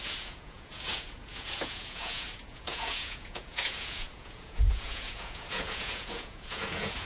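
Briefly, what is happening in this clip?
Straw broom sweeping a cabin floor.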